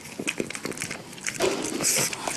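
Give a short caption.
A pug biting and chewing on a hard candy stick held out to it: uneven crunching and gnawing clicks throughout.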